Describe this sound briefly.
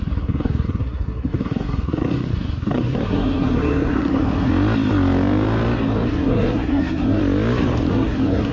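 Honda CRF250F dirt bike's single-cylinder four-stroke engine being ridden hard, its revs rising and falling over and over with the throttle.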